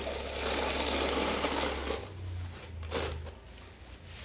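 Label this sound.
plastic bag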